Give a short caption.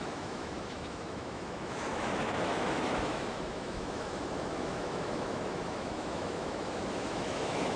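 Sea surf washing onto a sandy beach.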